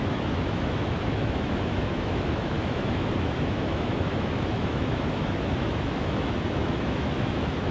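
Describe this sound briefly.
Small waterfall: water pouring over a rock ledge into a river pool, a steady, unchanging rush.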